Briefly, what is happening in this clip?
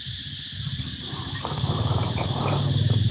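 Steady, unbroken insect chorus, two high droning tones held throughout.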